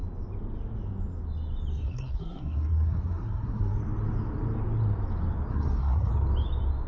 at My Garden Pond, Malvern, Worcestershire, UK - 6am. 24-3-22 Morning Sounds by the Garden Pond
The Mallard are visiting not nesting here this year. Humans pass by in cars and motorbikes and planes. An Airedale two houses away barks and the Mallard argue as usual.